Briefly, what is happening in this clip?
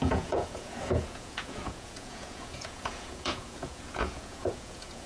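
Scattered light clicks and taps of a metal square and a small marking tool against a painted wooden drawer front, as the holes for a cabinet handle are marked out by hand.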